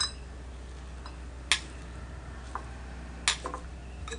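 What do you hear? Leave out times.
Light clinks and taps of a small steel bowl against a ceramic mug as chopped coriander is tipped and scraped in: about half a dozen short, irregular knocks, one ringing briefly.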